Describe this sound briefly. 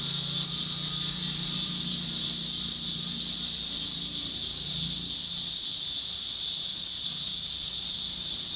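A steady, high-pitched chorus of insects buzzing without a break.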